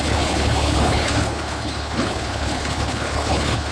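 Tractor-driven paddy thresher running steadily, with a loud, even drone from its drum and the Massey Ferguson 5245 tractor's diesel engine as bundles of rice straw are fed through.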